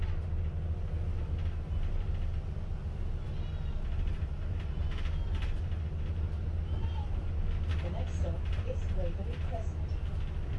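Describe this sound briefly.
Double-decker bus engine droning steadily, heard from inside the upper deck.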